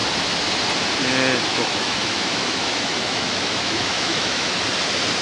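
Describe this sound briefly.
Water at a dam rushing steadily, an even, unbroken hiss.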